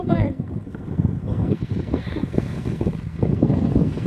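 Wind buffeting a phone's microphone: a loud, irregular low rumble that comes and goes in gusts, with a brief voice right at the start.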